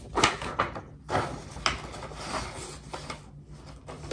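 Sheet of printer paper rustling and crinkling as it is handled and set down, in a string of short bursts.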